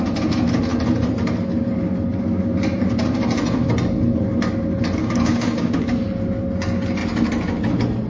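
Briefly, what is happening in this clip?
Nobel motor-driven supari (betel nut) cutting machine running steadily, slicing betel nuts. A steady hum sits under a dense, rapid rattle of clicks from the cutting.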